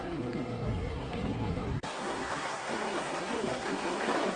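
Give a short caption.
Heavy rain: a steady hiss of rain falling on the wet street and pattering on the umbrella overhead.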